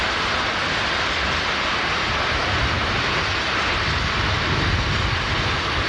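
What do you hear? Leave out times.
Class 60 diesel freight locomotive running past with its train of iron ore wagons: a steady rumble of engine and wheels on rail, swelling and easing as the wagons roll by.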